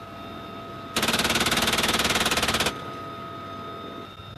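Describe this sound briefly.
UH-1Y Venom helicopter heard from inside the cabin: steady turbine and gearbox whine over rotor rumble.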